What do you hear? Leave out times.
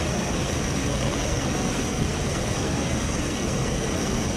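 Loud, steady rush of wind and turbofan engine noise through the open paratroop door of a C-17 Globemaster in flight.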